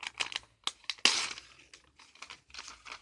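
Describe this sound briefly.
Paper being torn and crumpled in irregular bursts of crackling.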